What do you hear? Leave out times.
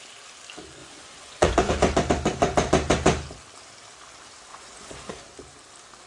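Masala sizzling gently in a frying pan while a spatula stirs meatballs through it, with soft scrapes.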